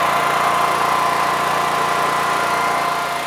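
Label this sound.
generator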